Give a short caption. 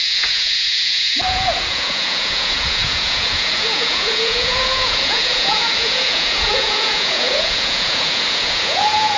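Waterfall pouring down a rock face into a shallow pool: a steady rush of falling water.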